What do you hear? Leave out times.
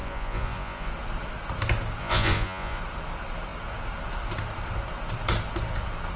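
Typing on a computer keyboard: irregular runs of keystrokes with pauses, and a few louder key strikes, over a low steady hum.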